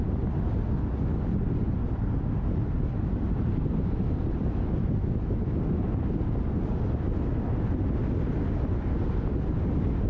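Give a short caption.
Wind buffeting the microphone over a steady low rumble, unbroken throughout.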